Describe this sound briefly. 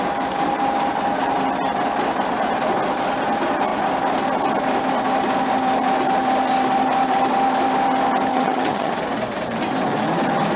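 Diesel engine of the small shunting locomotive Crabtree running with a steady drone.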